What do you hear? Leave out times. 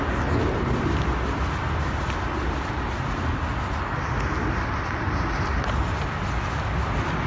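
Wind on the microphone over a steady low rumble.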